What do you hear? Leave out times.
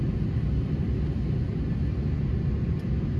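Airbus A330-200 cabin noise on the descent to landing, heard from a window seat beside the wing engine: a loud, steady deep rumble of engine and airflow.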